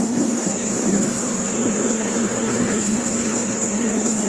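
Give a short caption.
Steady rush of river water churning over rocks, with a constant high-pitched whine running through it.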